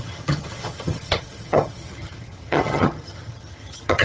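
A string of short, irregular knocks and rubs as a torpedo level and pencil are set against a wall and a centre line is marked.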